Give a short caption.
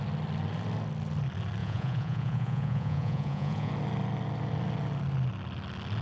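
Several demolition derby cars' engines running and revving hard, their pitch rising and falling again and again as the cars accelerate and back off in the mud.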